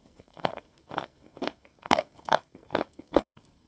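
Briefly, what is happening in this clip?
A person biting and chewing a bar of sawn chalk coated in clay paste.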